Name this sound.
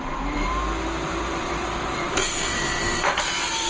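juicer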